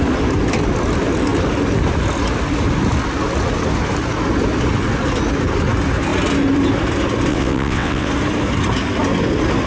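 Steady rushing rumble of wind and road noise picked up while riding a bicycle through city streets.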